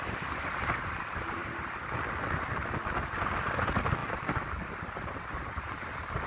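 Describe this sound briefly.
Wind and road noise from a moving car: a steady rushing that rises and falls, with wind buffeting the microphone.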